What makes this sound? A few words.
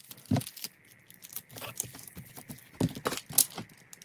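cutting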